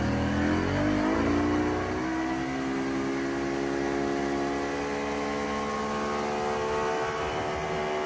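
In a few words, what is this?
outboard motor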